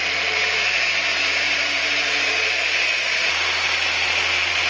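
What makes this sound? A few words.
orbital sander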